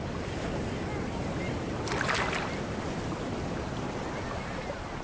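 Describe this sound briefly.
Ducks and other waterbirds calling over the steady wash of the sea.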